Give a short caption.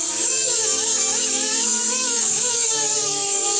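BG W-05 battery electric mini-grinder with a small cutting disc whining as it saws into a wooden twig, its pitch wavering and dipping repeatedly as the disc bites.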